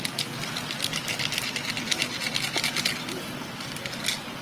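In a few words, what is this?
leaf litter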